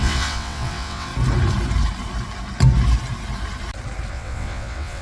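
Glass noodles and vegetables being tossed and mixed in a stainless steel pan with a wooden spatula: soft scraping and rustling, with a sharp knock nearly three seconds in.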